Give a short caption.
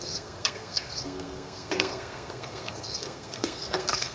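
Small birds chirping in short, quick calls, with occasional clinks and knocks of a metal ladle and metal pots as pomegranate pulp is handled and stirred.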